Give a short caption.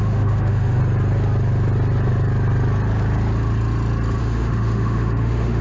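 Off-road vehicle's engine running at a steady low drone, with no revving, as it crawls along a rocky dirt trail.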